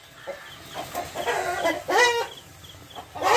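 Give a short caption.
Aseel chickens clucking softly.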